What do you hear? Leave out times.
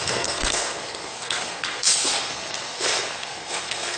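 Czechoslovakian wolfdog puppies' claws clicking on a tiled floor as they play.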